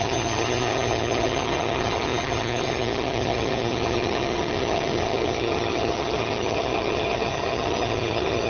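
Bosch Classixx 6 front-loading washing machine running in its Sudslock phase: a steady hum with a lower tone that fades about two and a half seconds in. Sudslock is the machine's response to detecting too much foam in the drum.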